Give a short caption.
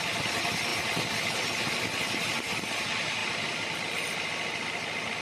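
Band sawmill cutting lengthwise through an old trembesi (rain tree) log: a steady machine drone with a high, even whine from the blade running through the wood.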